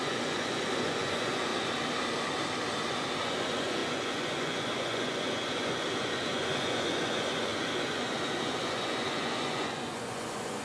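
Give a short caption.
Gas torch flame hissing steadily while heating a tank joint for silver soldering.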